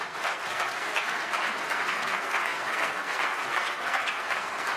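Audience applauding: many hands clapping in a dense, steady patter that breaks out suddenly and holds at an even level.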